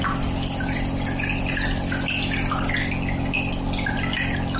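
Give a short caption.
Aquarium air bubbler: a stream of air bubbles rising through the tank water, a constant irregular patter of small blips and gurgles. A steady low hum sits underneath.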